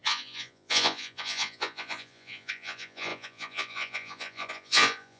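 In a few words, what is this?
screwdriver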